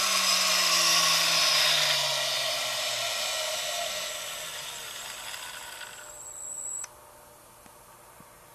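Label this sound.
drilling machine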